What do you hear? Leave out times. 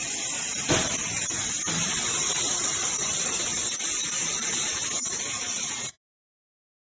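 Handheld fiber laser welder at work: a steady hiss of shielding gas and the weld.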